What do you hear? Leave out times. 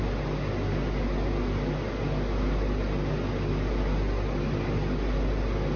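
Steady low mechanical hum with a hiss over it, unchanging, inside a car cabin.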